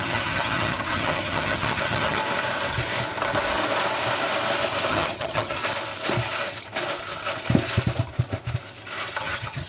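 Coarse dishwasher salt pouring from a cardboard box into a dishwasher's water-filled salt reservoir, refilling its water softener. A steady hiss of granules for about six seconds, then shorter uneven pours with scattered ticks of granules landing.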